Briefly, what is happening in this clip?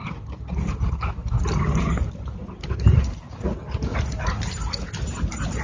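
Several dogs playing together, with occasional whimpers and yips over a low rumble on the microphone.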